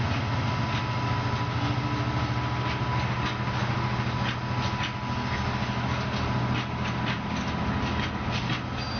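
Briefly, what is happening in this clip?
Class 66 diesel-electric locomotive's two-stroke V12 engine running under load as it pulls away with a heavy freight train of about 3,700 tonnes: a steady low drone.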